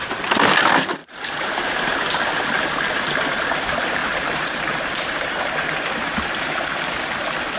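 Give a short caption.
A stream running over rocks, a steady rush of water.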